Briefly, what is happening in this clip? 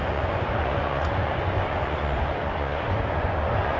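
Steady low outdoor rumble.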